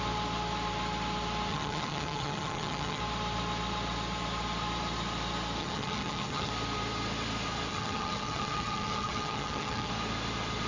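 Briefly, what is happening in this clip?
Tractor-driven wheat thresher running steadily while being fed wheat, powered through its PTO shaft by a Fiat 640 tractor's diesel engine: a continuous low drone with a steady high whine over it.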